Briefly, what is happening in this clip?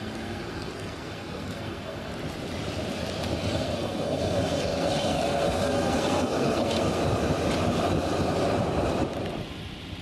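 Traffic on a snow-covered city street: a trolleybus pulls away and a car passes through slush.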